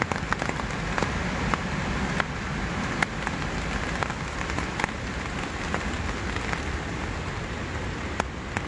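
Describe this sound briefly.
Rain pattering on a hammock's rain fly, many separate drop hits over a steady hiss.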